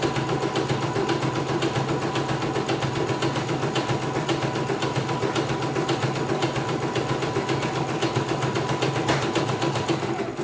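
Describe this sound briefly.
CNY E900 computerized embroidery machine stitching at speed: a steady rapid needle clatter over the hum of its motor.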